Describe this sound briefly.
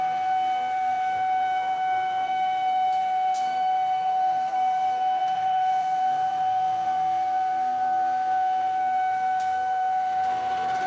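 Railway level-crossing warning alarm sounding one steady, unbroken tone.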